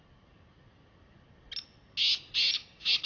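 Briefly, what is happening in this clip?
A black francolin calling.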